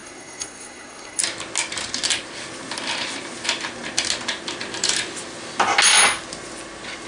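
Light metallic clicks and clinks of a key and small metal tools being handled and set down, with a louder metal clatter and a brief ring about six seconds in.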